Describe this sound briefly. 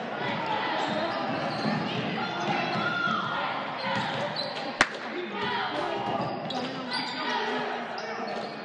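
Basketball dribbled on a hardwood gym floor during play, amid the indistinct voices of spectators and players echoing in a large gymnasium.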